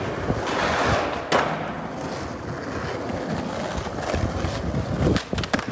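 Skateboard wheels rolling over stone paving, with one sharp crack about one and a half seconds in. Near the end comes a quick cluster of clacks and thuds as the board hits the ground.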